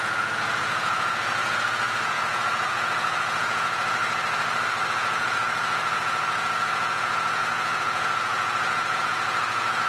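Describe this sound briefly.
2022 Harley-Davidson Sportster S's Revolution Max 1250T V-twin idling steadily just after being started, with a steady high whine over the idle that sinks slightly in pitch.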